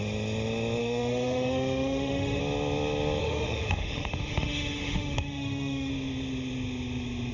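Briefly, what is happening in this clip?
Suzuki GSX-R1000 inline-four engine heard from the rider's seat, revs climbing under acceleration, falling away slowly as the throttle closes.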